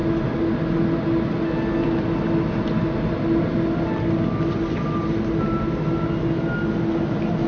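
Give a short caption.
Steady mechanical hum of a convenience store's refrigerated display cases and ventilation.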